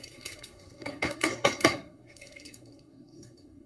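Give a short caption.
Washed wheat grains poured from a bowl into a stainless steel pot of boiling water, the water bubbling.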